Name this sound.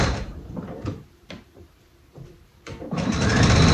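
sewing machine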